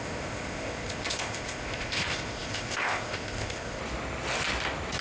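Hand-handling noises on a workbench: rubber waste-ink tubing and a cloth being moved about, with scattered rustles and soft clicks and one sharper knock or rustle about two and a half seconds in.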